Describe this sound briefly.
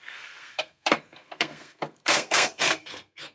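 Snap-on cordless impact wrench hammering on a crossmember bolt to undo it. It runs in short bursts.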